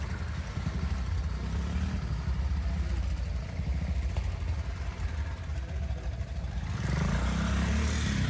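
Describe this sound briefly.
Old British pre-1965 trials motorcycle engines running at low revs with a throbbing beat.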